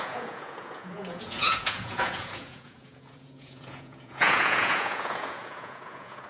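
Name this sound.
blast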